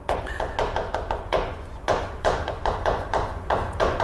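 Quick, irregular taps and knocks of writing on a hard surface, about three to four strikes a second.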